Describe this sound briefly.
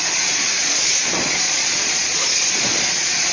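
Blister packing machine running.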